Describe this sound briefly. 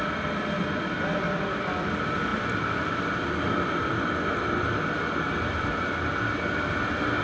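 A potter's wheel motor running steadily with a constant hum and a high whine over it, as a tall clay jar is thrown on the spinning wheel.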